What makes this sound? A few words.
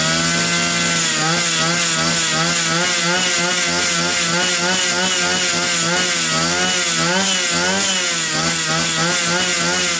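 two-stroke engine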